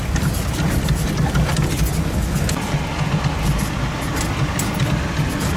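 Four-wheel-drive vehicle driving slowly over a rough, rocky track, heard inside the cab: a steady low engine rumble with scattered knocks and rattles as it jolts over the rocks.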